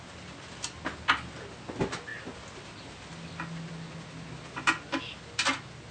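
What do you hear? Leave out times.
Irregularly spaced sharp clicks and clinks of a socket wrench on an extension being worked on the already-loosened oil pan bolts of a Chrysler 440 big-block V8.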